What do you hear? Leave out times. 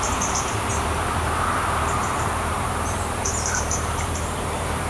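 Insects chirping.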